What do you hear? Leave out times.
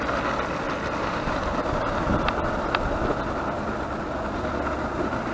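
Portable butane cassette stove burning steadily under a foil pot of udon broth simmering down, a continuous hiss.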